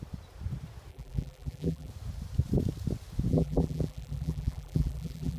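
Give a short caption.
Footsteps on a sandy path, with wind buffeting the microphone.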